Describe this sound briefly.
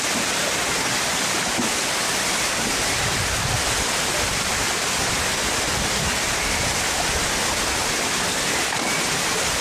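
Steady even hiss.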